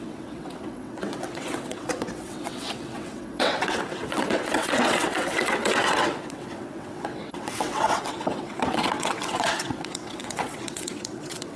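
Clear plastic clamshell packaging and film crinkling and crackling as it is handled and pulled apart, loudest about three and a half to five and a half seconds in, with more scattered crackles later.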